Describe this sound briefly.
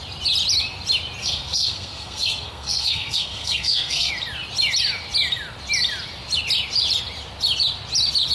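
A chorus of many songbirds chirping and singing without pause, a dense run of short falling chirps, over a low steady hum.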